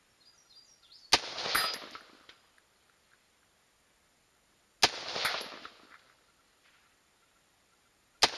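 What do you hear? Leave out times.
A 16-inch .223 AR-15 rifle firing at steel plates about 300 yards off.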